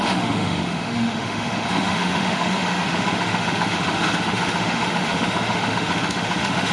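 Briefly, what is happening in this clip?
Off-road 4x4's engine running under load as it winches up a muddy slope, its pitch dipping and recovering several times.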